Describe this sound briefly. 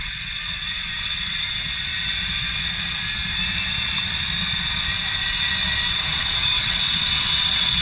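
Zip-line trolley pulleys running along the steel cable.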